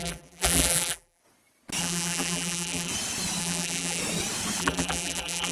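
Cordless power driver running in two short bursts, driving a screw into a pine chair armrest. After a brief break it gives way to a steady hiss of background noise with a few faint ticks.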